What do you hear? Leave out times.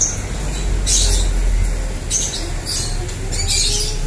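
White-rumped shamas (murai batu) calling with many short, sharp, high-pitched chirps, irregularly spaced and at times coming in quick runs.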